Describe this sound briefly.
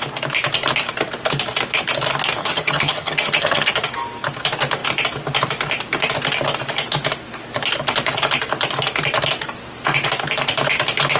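Fast, continuous typing on a PFU Happy Hacking Keyboard Professional 2 with electrostatic capacitive (Topre) key switches.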